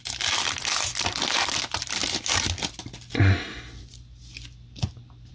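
Shiny foil trading-card pack wrapper being torn open and crinkled by hand, a dense crackling for the first two and a half seconds, with one more short rustle about three and a half seconds in and then only a few faint clicks as the cards come out.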